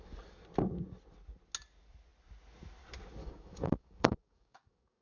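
A few separate knocks and sharp clicks, the loudest a little over four seconds in.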